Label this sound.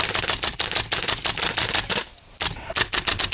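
airsoft rifle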